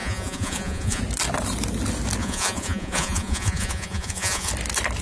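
Plastic courier mailer being torn open by hand: crinkling and rustling of the plastic film, with three sharp crackles as it gives way, the loudest near the end.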